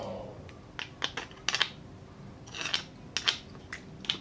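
Metal spoon clicking and scraping against a split, baked marrow bone while scooping out the marrow: a run of short, sharp clicks with a brief scrape about three seconds in.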